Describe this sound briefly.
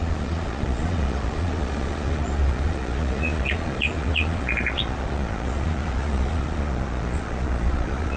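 Small birds chirping in short bursts.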